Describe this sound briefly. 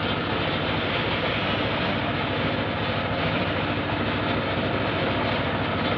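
Homemade engine-driven table circular saw running and ripping timber slabs: a loud, steady, dense mechanical din.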